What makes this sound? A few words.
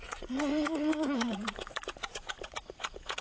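eating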